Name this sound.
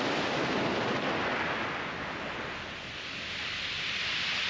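waves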